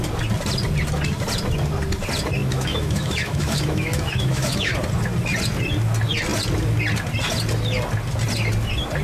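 Christoph & Unmack stationary engine turning over with its flywheels spinning, giving a low, uneven hum, with repeated short high chirps that slide downward in pitch throughout.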